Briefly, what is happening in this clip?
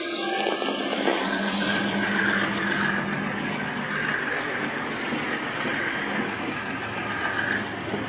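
Pakistan Railways passenger coaches rolling past along the platform: a steady rolling noise of wheels on rails.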